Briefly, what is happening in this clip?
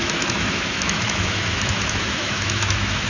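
Model train running on layout track: a steady hiss of wheels rolling on the rails.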